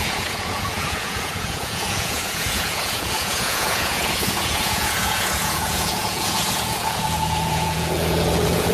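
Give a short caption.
Auto rickshaw (tuk-tuk) engine running steadily as it drives, heard from inside its open cabin, with its pitch shifting now and then and road noise over it.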